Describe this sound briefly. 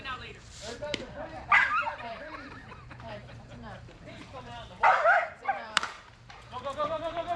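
Indistinct shouts and chatter of people across an outdoor ball field, with one long held call and a few short steady high tones now and then.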